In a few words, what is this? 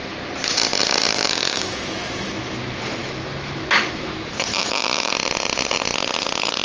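power tool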